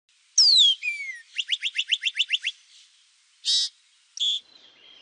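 Songbird calls: starting about half a second in, a sharp whistle falls steeply in pitch and is followed by a shorter falling note, then a rapid trill of about nine notes. Two short, harsher calls come a second or so later.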